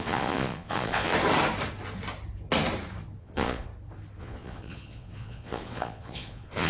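Paper and plastic packaging rustling and crinkling in irregular bursts as food packets and bags are lifted out of a cardboard shipping box and set down.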